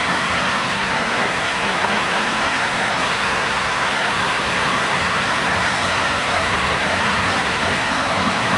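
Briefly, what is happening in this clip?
1987 Honda CBR1000 Hurricane's inline-four engine idling steadily, with no revs.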